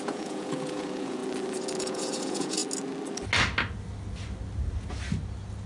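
Metal mower gears and parts handled on a workbench: one sharp clank about three seconds in, then a few lighter knocks, over a faint steady hum.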